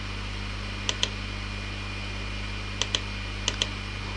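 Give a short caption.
Computer mouse clicks, each a quick pair of clicks, five pairs at uneven intervals, over a faint steady hum.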